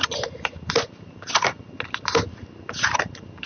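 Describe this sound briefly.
Yu-Gi-Oh trading cards handled and flicked through by hand.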